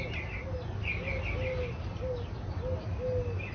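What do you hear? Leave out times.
Birds chirping.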